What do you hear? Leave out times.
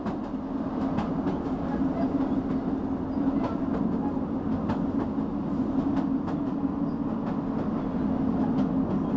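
Passenger train running on the rails, heard from inside a carriage.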